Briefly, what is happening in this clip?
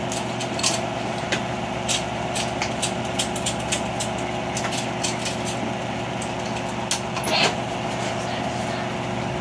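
Rubber full-hood gas mask being pulled on over the head and adjusted: scattered short clicks and rustles.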